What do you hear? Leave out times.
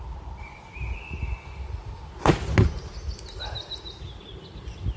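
A sling shot being loosed.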